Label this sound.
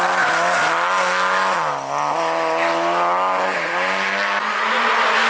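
rally car engine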